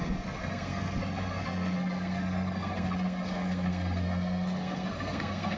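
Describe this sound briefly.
Rice combine harvester's diesel engine running steadily under load with the rattle of its header and threshing drum as it cuts flattened, lodged rice.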